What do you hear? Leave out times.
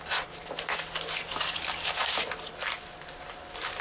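Cardboard box flaps being opened and a foam packing pad lifted out: scattered rustles, scrapes and light knocks of handled cardboard and foam.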